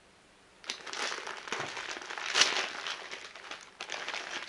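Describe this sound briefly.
Thick plastic outer bag of a US MRE crinkling as it is cut open and handled.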